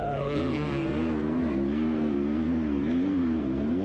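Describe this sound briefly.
Husqvarna FC350 single-cylinder four-stroke motocross engine, heard close up from the rider's own bike. It revs up and down over and over.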